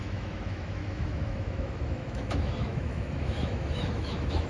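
The diesel engine of a 2004 Volvo VN semi truck turning over and starting, with a steady low rumble. It is starting on a battery whose corroded positive terminal has just been cleaned, a connection that was still sparking and weak.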